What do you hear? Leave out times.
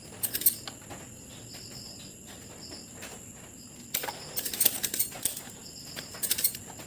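Spring-loaded desoldering pump being cocked and fired while solder is melted off a circuit board: sharp clicks and snaps in scattered clusters, with a faint steady high whine underneath.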